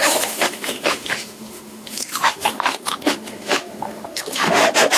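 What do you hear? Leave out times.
Close-miked chewing of a spoonful of kimchi, cabbage and mixed-grain rice, with irregular wet crunches and bites.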